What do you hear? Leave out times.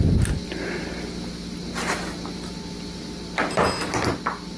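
Torque wrench with a long extension and socket worked on a piston cooling jet bolt in a bare cast-iron engine block.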